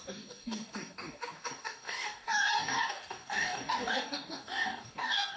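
Several people laughing, with high-pitched giggles.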